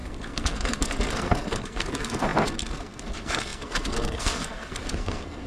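Mountain bike ridden fast down a dirt forest trail: tyres rumbling over the ground, with the bike rattling and knocking sharply over bumps and wind buffeting the microphone.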